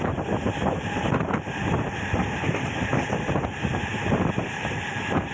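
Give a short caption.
Train running at speed, heard from on board: a steady rumble with a fast, continuous clatter of wheels on the rails.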